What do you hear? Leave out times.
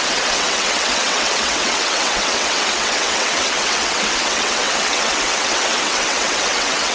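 Water of the hot-spring-fed Kamuiwakka River rushing steadily down a small waterfall cascade over rock.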